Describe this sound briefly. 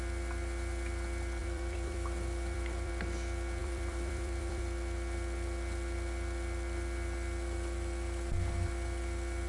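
Steady electrical mains hum with several steady overtones, picked up by a poorly working microphone.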